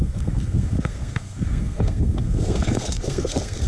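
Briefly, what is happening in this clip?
Wind rumbling on the microphone, with short knocks and rustles from hands working a trout out of a mesh landing net.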